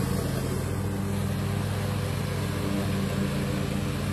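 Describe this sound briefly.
Small petrol engine of a ride-on weed mower running steadily under load as it cuts fern undergrowth, its pitch sagging briefly a few times.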